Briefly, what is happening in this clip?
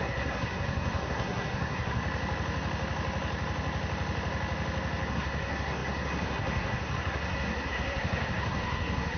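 Mobile rice huller running steadily under load, its engine and milling mechanism humming at an even speed while hulling paddy.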